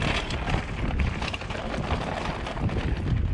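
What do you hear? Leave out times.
Mountain bike riding down rocky dirt singletrack: wind buffeting the microphone over tyre noise and the clatter of the bike over rocks and roots.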